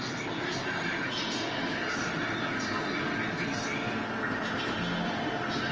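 Indistinct television broadcast voices overlapping over a steady, dense background noise.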